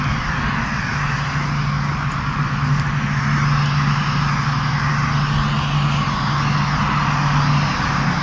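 Parked electric commuter train's onboard equipment humming steadily: one constant low tone with a hiss over it.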